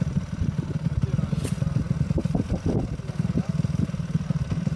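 Dirt bike engine idling with a steady low pulsing, with a few sharper knocks about halfway through.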